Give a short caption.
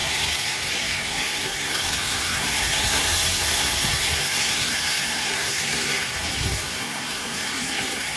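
Cordless power tool running steadily as it cuts into a scrap car's exhaust pipe to take off the catalytic converter.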